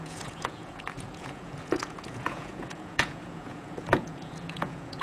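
A spoon stirring curry in a bowl, with irregular clicks and knocks as it strikes the bowl, the two loudest about three and four seconds in.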